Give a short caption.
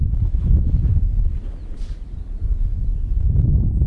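Wind buffeting the camera's microphone: a loud, low rumble that rises and falls in gusts.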